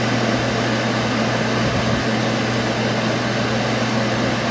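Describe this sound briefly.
Steady low hum with an even hiss underneath, unchanging throughout: background room tone.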